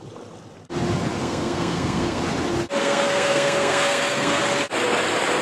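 A motorboat under way: loud wind and water noise with a steady engine hum, starting suddenly about half a second in and changing pitch at abrupt cuts about two and four seconds later.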